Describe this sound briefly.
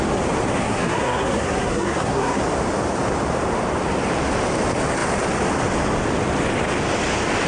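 Ocean waves breaking and washing up a sandy beach.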